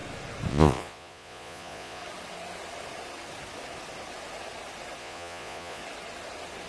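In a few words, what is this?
car tailgate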